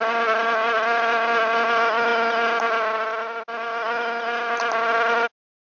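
Buzzing of a flying fly, a steady buzz with a short break about two thirds of the way through that stops suddenly near the end; a few faint ticks sound over it.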